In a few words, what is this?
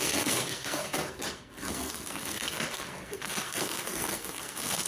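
masking tape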